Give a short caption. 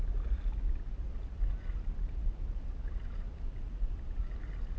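Kayak paddle dipping and splashing softly in calm water, stroke after stroke, from a plastic sit-on-top kayak, over a steady low rumble.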